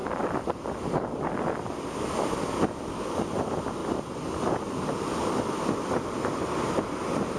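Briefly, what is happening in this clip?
Wind buffeting the microphone over the steady wash of ocean surf on a beach, a loud continuous roar with gusty bumps.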